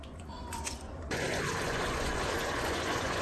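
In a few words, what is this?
boiling soup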